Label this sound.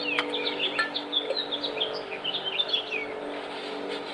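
bird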